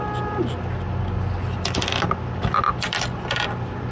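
A quick cluster of sharp clicks and light knocks, like small hard objects tapping together: a plastic glue bottle and thin laser-cut wooden kit pieces handled and set down on a wooden desk.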